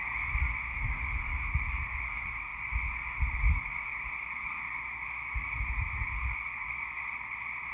Soundscapes > Nature
Frogs around Warehouse with Geese Migrating Above
Nature recording in the redwoods using Tascam dr-05 field recorder